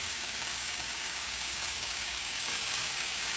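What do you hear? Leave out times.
Boneless chicken thighs frying in hot toasted sesame oil in a skillet: a steady sizzling hiss.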